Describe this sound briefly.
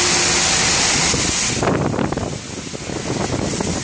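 SYY-350 industrial crate-washing machine running.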